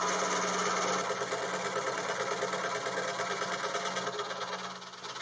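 DeWalt scroll saw running steadily, its reciprocating blade cutting through a piece of mahogany taped to a piece of maple.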